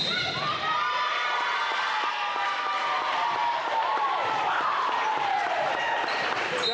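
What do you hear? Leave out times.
Volleyball play on a hardwood gym court: the ball is struck and lands with sharp smacks, and athletic shoes squeak on the floor. Players and spectators talk and call out throughout, all echoing in the large gym.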